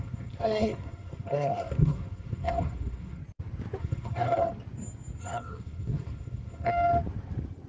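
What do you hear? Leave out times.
Pedal boat being pedalled.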